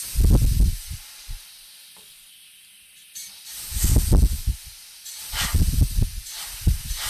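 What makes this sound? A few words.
safety valve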